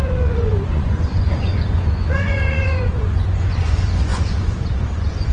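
Black-and-white cat meowing twice, once right at the start and again about two and a half seconds in; each meow lasts about a second and drops a little in pitch at the end. A steady low hum runs underneath.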